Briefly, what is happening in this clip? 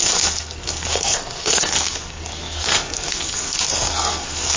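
A cardboard box and clear plastic packaging being handled and unwrapped by hand: irregular crinkling with many sharp crackles and clicks.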